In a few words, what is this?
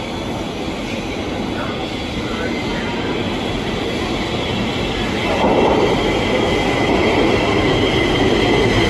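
subway train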